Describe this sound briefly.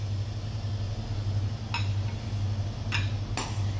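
Metal slotted spoon clinking against a stainless steel frying pan while vegetables are served out.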